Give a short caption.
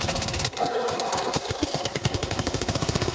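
Small engine running loud and rough.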